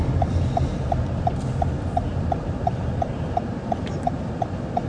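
Car's turn-signal indicator ticking steadily, about three short ticks a second, over the low rumble of the car heard from inside the cabin.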